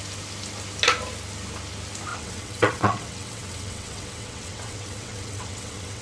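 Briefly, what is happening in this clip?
Chopped onions sizzling steadily in hot oil in a frying pan.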